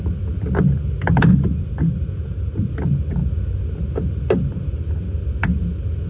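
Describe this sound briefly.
Irregular knocks and clicks of hand-tool work and parts being handled.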